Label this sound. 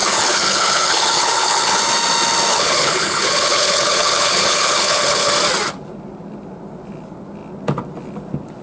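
electric drill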